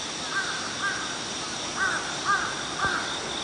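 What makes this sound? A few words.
bird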